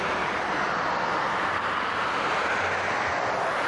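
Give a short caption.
Airplane passing overhead.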